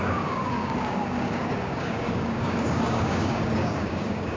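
Turbo-diesel bus engine running under way, with the whistle of its turbocharger, which is fitted with a 'pente' (comb) insert to make it sing. The whistle falls in pitch over the first two seconds, then rises faintly again about three seconds in, over a steady engine drone, heard from inside the bus.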